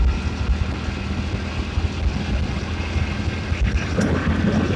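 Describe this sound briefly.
Motorcycle engine running steadily at cruising speed, with wind buffeting the microphone in irregular gusts.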